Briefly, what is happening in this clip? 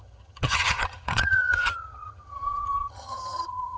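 A few knocks and rattles.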